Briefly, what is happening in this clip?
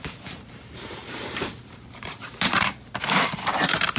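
Plastic DVD cases being handled and opened: many sharp clicks and clacks, with scraping and rustling in between.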